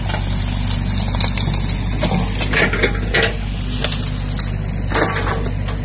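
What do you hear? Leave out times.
New Holland Kobelco E50.2C crawler excavator's diesel engine running steadily, with water rushing through the breached beaver dam.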